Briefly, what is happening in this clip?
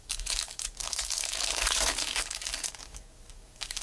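Foil packs of 2015 Bowman Asia Edition baseball cards being torn open one after another.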